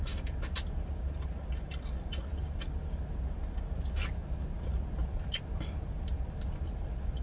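Close-up eating sounds of a smoked BBQ chicken wing being gnawed: scattered wet clicks and smacks of chewing and pulling meat off the bone, over a steady low rumble.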